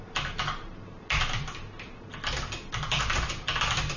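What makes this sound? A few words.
computer keyboard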